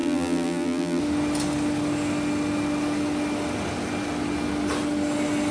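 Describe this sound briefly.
Automatic twist brush-making machine running.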